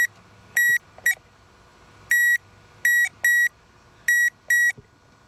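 Electrical tester beeping as its probes are touched across fuse after fuse: about eight short, high-pitched beeps at uneven intervals, each beep showing continuity through an intact fuse.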